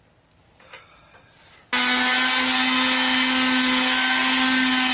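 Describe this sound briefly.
Handheld electric sander on a plywood panel.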